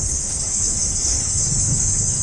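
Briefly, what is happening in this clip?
Crickets chirping in a steady, unbroken high-pitched chorus.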